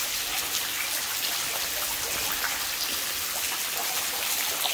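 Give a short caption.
Water falling from the high rock of a cave waterfall and spattering down as a steady hiss full of drop splashes.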